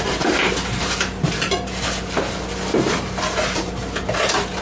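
Cardboard packing and plastic wrapping being handled as a wrapped stainless steamer insert is lifted from a cookware box: scattered rustles and a few light knocks.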